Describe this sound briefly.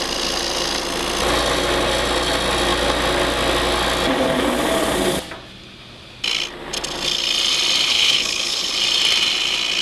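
Bowl gouge cutting into a spinning maple bowl on a wood lathe: a steady, rough scraping hiss as the tool peels shavings off the wood.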